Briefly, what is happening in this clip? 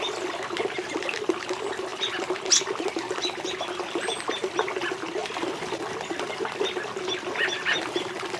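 Small pond waterfall running steadily into the water, with frequent sharp splashes and gurgles on top.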